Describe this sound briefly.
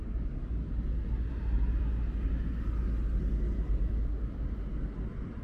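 Busy city intersection: a steady low rumble of passing cars and buses, with passers-by talking faintly in the background.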